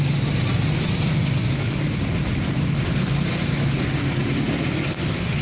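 A steady low mechanical hum with hiss, running without a break, like an engine or machine idling.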